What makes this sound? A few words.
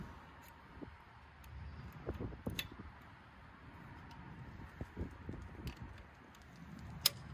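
hand tools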